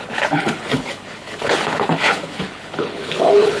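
Cardboard packaging scraping and rustling as a cardboard box is worked off a plastic-wrapped case, in a few short, faint bursts.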